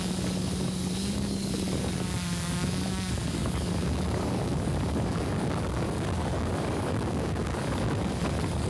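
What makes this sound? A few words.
drone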